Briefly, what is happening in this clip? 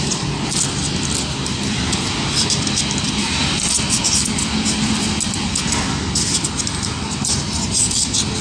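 Folded paper units of a 3D origami model being handled and pressed together, making faint irregular crinkles and small clicks over a low steady room hum.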